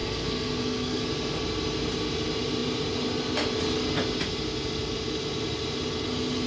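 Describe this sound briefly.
Electric train running steadily.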